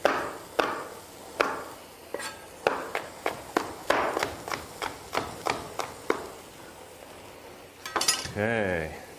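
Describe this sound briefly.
Chef's knife chopping a green bell pepper on a plastic cutting board.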